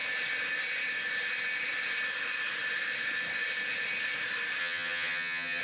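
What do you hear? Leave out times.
F-4F Phantom II's J79 turbojet engines running at ground idle: a steady high whine over a rushing hiss.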